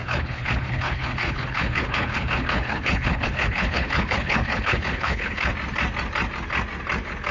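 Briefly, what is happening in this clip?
Large turbocharged engine swapped into a modified 500-plus-horsepower Ford 8N tractor, idling steadily through short open exhaust stacks with a fast, even pulse.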